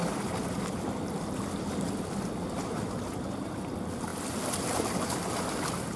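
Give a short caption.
Wind rushing over the microphone and waves washing.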